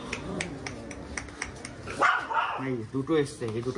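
A dog barks once, sharply, about two seconds in, with a man's low voice talking in the last second.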